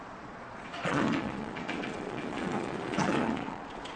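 Elevator doors sliding, starting suddenly about a second in with a clatter, and a second louder clatter a little past three seconds.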